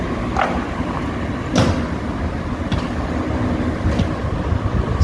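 Honour guards' boots striking the pavement in a slow, even ceremonial march, about one step every second and a bit, the strongest step about two seconds in and the later ones fainter, over a steady background rumble.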